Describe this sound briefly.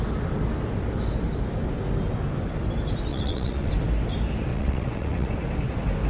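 Outdoor town ambience: a steady low rumble of traffic, with birds chirping now and then.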